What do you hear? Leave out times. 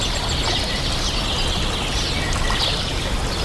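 Steady rush of a fast-flowing river.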